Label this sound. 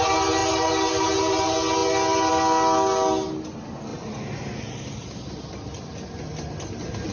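freight train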